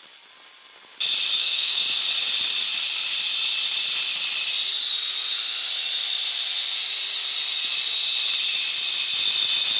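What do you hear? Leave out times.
Angle grinder fitted with two cutting blades side by side, cutting a groove into a plastered brick wall: a loud, high-pitched grinding whine whose motor note sags and recovers as the blades bite.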